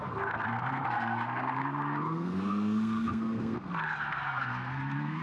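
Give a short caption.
A car drifting: its engine revs hard while the rear tyres squeal in a long slide.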